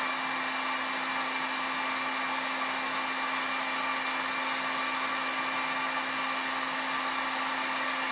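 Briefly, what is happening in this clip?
Electric heat gun running: a steady blowing rush with a low motor hum, shrinking heat-shrink tubing over a glued paracord joint.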